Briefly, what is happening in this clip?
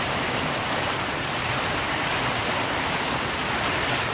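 Floodwater rushing past and swirling around a concrete bridge pier, a steady hiss of moving water.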